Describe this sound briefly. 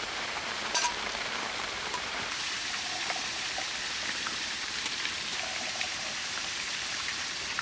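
Steady rain falling.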